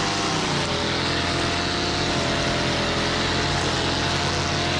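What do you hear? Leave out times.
Stihl FS55R string trimmer's 27.2cc two-stroke engine running steadily as it warms up after a cold start.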